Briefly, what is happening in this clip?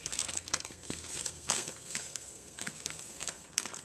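A bag of cornmeal crinkling and rustling in irregular bursts as it is handled and poured into the flour.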